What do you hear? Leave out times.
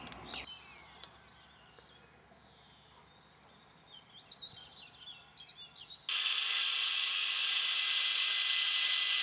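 Angle grinder cutting a board.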